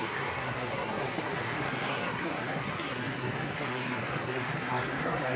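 A steady, even rumble of outdoor background noise like passing road traffic, with faint voices near the end.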